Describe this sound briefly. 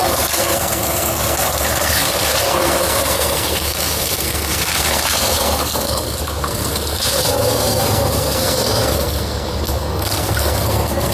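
Volvo compact excavator with a boom-mounted flail mower head shredding bamboo and brush: repeated cracking and crunching over the steady drone of the engine and the spinning cutter. The din swells and eases as the head bites into the growth.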